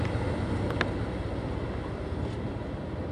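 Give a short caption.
Koleje Dolnośląskie regional train passing close along the platform.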